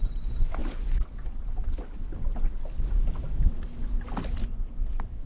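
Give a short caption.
Wind buffeting the microphone with a heavy low rumble, over choppy water against a fishing boat's hull, with scattered knocks and clicks.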